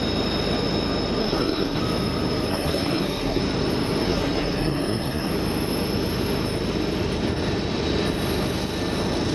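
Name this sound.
freight train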